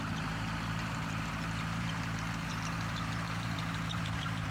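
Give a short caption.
An engine running steadily at idle.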